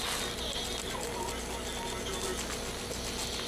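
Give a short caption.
Dark compost trickling out of a plastic bottle onto a pile, a faint rustle with a few light clicks, over a steady background hiss and hum.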